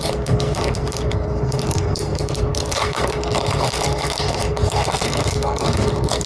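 Foil trading-card pack wrapper being torn open and crinkled by hand: irregular crackles and snaps, louder and busier from about two and a half seconds in.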